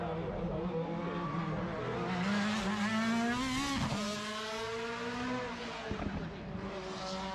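Open-cockpit prototype race car at full throttle, its engine note rising as it approaches, then dropping sharply in pitch as it passes close by about three and a half seconds in. It pulls away up the hill with a gear change about two seconds later, the note climbing again.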